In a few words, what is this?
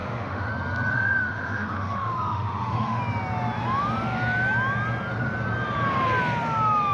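police siren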